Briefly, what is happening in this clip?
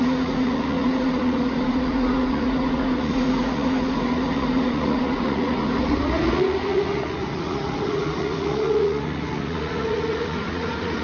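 Diesel engine of a CrossCountry Class 170 Turbostar unit running at a steady note.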